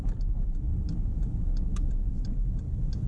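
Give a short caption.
Jeep engine and road noise heard from inside the cabin while towing a travel trailer.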